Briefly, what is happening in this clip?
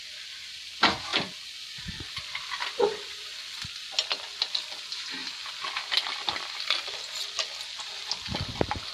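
Ghee-roasted moong dal halwa sizzling softly in the pan, with scattered light clicks and scrapes as cashews and almonds are added on top, and a couple of louder knocks.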